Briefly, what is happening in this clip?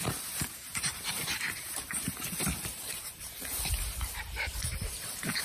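Two Brazilian Terrier puppies play-fighting: panting and snuffling.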